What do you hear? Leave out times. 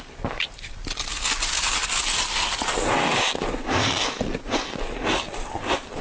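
Metal spoon scraping and scooping through a tray of soft freezer frost, with crunchy bites and chewing of the frost picked up close on clip-on microphones.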